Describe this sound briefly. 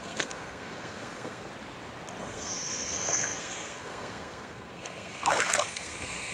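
Atlantic Ocean water lapping and sloshing close to a phone held at the surface by a swimmer, with some wind noise.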